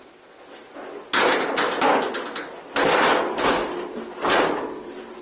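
Housing of a Dyna-Glow 30,000 BTU vent-free gas heater knocking and scraping as it is lifted and hooked onto its wall-mounting bracket. There is a run of clunks, with the loudest about two and a half seconds in.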